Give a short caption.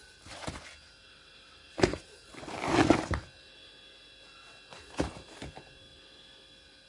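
Sneakers being handled and moved about on a rug: scattered dull knocks and thumps with bouts of rustling and scuffing.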